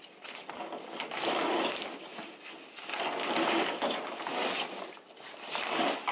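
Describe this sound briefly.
Canyoneering harness being stuffed into a Gear Perspective Ultralight canyoneering pack: rustling of the stiff pack fabric in uneven swells, with light clinks of the harness's metal buckles.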